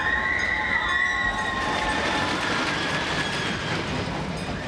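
Scenic railway train running, its wheels squealing against the rails for about four seconds over the steady rumble of the cars.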